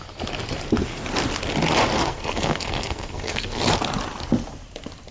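Plastic wrapping of a vacuum-sealed mattress crinkling and rustling in irregular bursts as it is pulled and handled, fading near the end.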